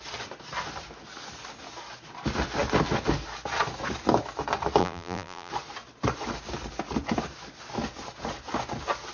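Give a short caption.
Paper towel rubbing and scrubbing over a damp plastic game tray.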